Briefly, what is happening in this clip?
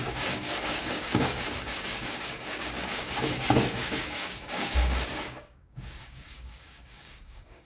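Hand sanding a plastic motorcycle fairing panel with sandpaper on a hand block: a steady, rapid back-and-forth scratching of abrasive on plastic.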